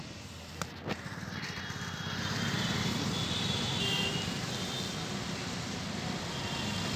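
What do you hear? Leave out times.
Busy road traffic on a wet road: a steady rush of engines and tyres on water.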